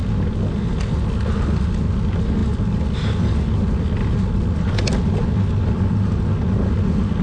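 Steady, low wind rumble on the microphone of a GoPro on a road bicycle riding at about 17 to 22 km/h. Two short clicks come about five seconds in and near the end.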